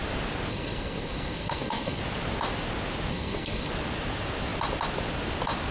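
Computer mouse button clicking: about seven short, sharp clicks, two of them in quick pairs like double-clicks, over a faint steady hiss.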